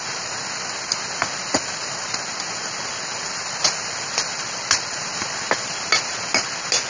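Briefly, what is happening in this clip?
Large knife chopping into bamboo.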